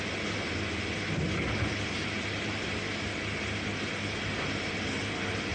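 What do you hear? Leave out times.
Steady machine-like hum and hiss, with a few light knocks and clicks.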